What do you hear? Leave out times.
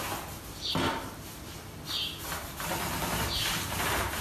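A brush stroking a clear protective wood finish onto bare sanded floorboards.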